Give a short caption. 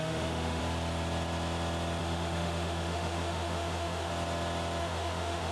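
Mid-1950s Chevrolet pickup's engine revving hard in a burnout, the tyres screeching.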